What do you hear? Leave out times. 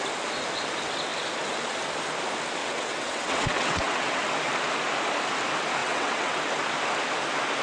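Water of a small waterfall and a rocky Highland burn rushing steadily over stones.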